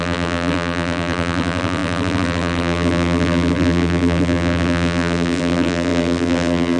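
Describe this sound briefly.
Heavy farm machinery running steadily.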